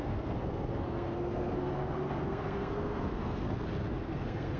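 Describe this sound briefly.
Late model stock cars racing on a short oval, their V8 engines running hard. Their pitch keeps rising and falling as the cars accelerate down the straights and lift for the turns.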